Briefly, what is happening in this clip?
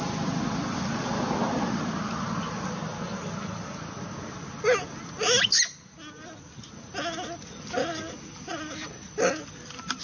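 Steady high-pitched insect drone throughout.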